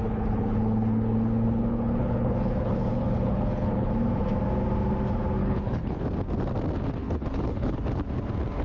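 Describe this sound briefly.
BMW E30's engine heard from inside the cabin under hard track driving.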